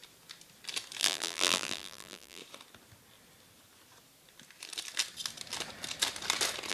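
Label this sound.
card pack wrapper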